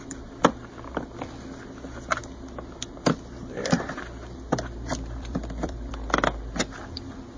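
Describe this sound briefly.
Irregular metal clicks and scrapes of a thin screwdriver and pliers working at a crimped hose clamp on a pump's hose fitting, prying the clamp open at its seam.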